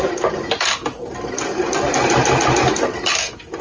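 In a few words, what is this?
sewing machine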